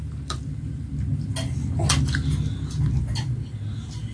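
A person chewing a mouthful of chicken and rice, with scattered sharp mouth clicks and smacks over a low steady hum.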